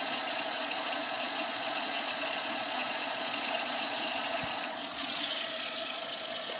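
Water running from a tap, a steady rushing hiss that grows brighter for a couple of seconds a little past the middle.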